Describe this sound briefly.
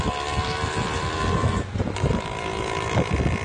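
Three-wheeler's engine running and accelerating.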